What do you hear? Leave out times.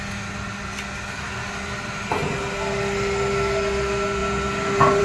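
Hydraulic power pack of a vertical plastic-waste baler: electric motor and pump humming steadily.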